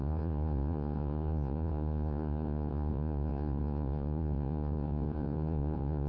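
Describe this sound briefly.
Steady engine and road noise inside a moving car's cabin.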